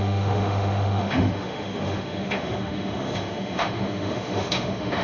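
LG front-loading washing machines running: a steady low hum stops about a second in, then the drums tumble with scattered sharp ticks and clicks.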